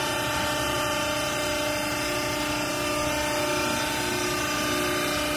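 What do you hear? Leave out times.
Hydraulic power unit of a vertical used-clothes baler running with a steady, multi-toned hum.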